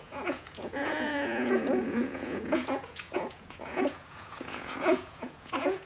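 Newborn Great Dane puppies whimpering and squeaking: one long wavering cry about half a second in, then a run of short squeaks.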